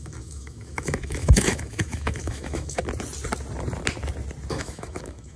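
Cardboard box being handled and picked at along its perforated tear strip: scattered scrapes, rustles and clicks, with one loud thump about a second in.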